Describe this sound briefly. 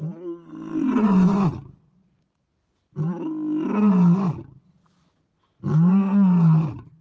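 Male lion roaring.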